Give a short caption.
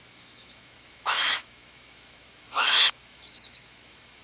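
Barn owl nestlings giving their begging hiss.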